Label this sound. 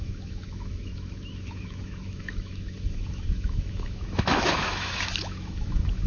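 beaver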